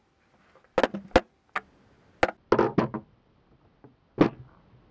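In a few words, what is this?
plastic bag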